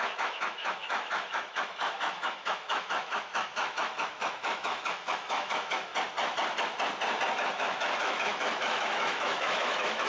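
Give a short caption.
BR Standard Class 5 4-6-0 steam locomotive No. 73082 exhausting in a steady, rapid beat of chuffs with steam hiss, growing louder as it approaches from the tunnel mouth.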